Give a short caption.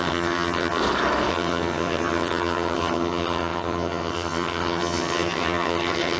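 Helicopter in flight.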